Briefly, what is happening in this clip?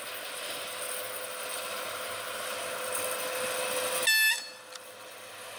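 Electric trains running on an overhead-wire main line. First comes a train approaching and growing louder. After a cut, a freight train of hopper wagons headed by two electric locomotives draws near and passes close.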